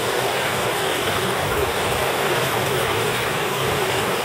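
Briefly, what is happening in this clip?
Steady rush of flowing river water, an even hiss that holds at the same level throughout.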